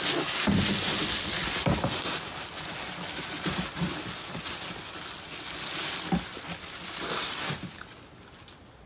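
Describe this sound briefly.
Thin plastic bag crinkling and rustling as it is handled.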